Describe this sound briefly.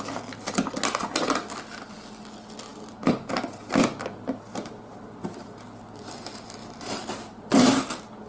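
Adhesive paper being slowly and carefully peeled and torn off a cardboard box: scattered small rips, scratches and rustles.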